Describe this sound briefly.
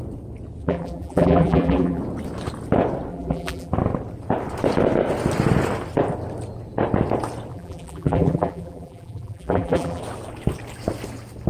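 Fireworks display: a continuous run of sharp bangs from bursting shells, several close together at times, each trailing off in crackle and rumble.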